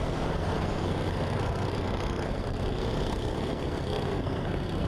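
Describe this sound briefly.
Motorcycle engine running at a steady pace under way, with a dense rush of wind and road noise.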